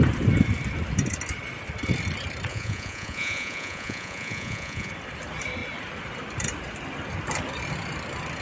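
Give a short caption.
Irregular low rumbling of wind and handling noise on a moving phone's microphone, with a faint high squeak that comes and goes.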